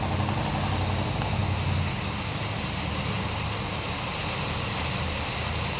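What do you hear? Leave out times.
A car driving slowly through floodwater on a street.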